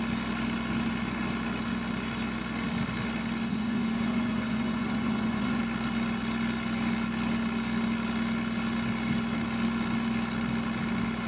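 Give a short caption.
Farm tractor engine and machinery running steadily, with a constant hum.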